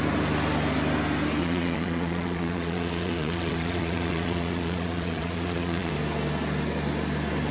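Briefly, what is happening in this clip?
Kubota BX1850 garden tractor's three-cylinder diesel engine running steadily under throttle as the tractor drives.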